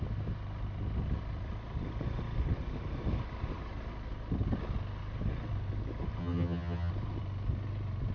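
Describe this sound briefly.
Motorcycle engine running steadily at low trail speed, with wind on the microphone.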